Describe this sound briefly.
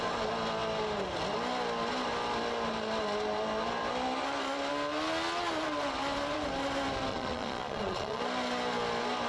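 Single-seater racing car's engine heard onboard, revving up and dropping back again and again as the car accelerates and brakes through the chicanes. The loudness stays steady throughout.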